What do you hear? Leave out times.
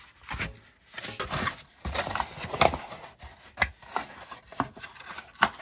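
Packaging being handled, crinkling and tearing as it is opened.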